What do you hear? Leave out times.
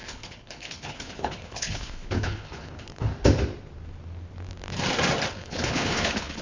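Hand-held vegetable peeler scraping the skin off potatoes in quick, rapid strokes.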